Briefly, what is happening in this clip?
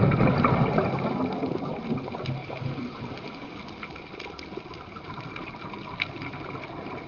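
Scuba diver's exhaled regulator bubbles heard underwater.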